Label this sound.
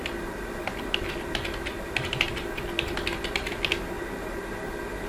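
keyboard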